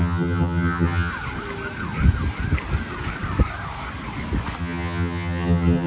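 Emergency vehicle siren sounding in the background, with rapid yelping sweeps and a long wail that slowly falls in pitch. Low thumps on the microphone, strongest near the end.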